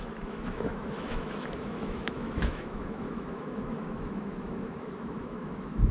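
Honeybees buzzing in a steady hum around the hive entrances, with a brief low thump about five and a half seconds in.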